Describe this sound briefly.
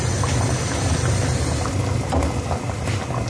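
Thick creamy vegetable ragout simmering in a pan on a gas hob, bubbling and popping steadily.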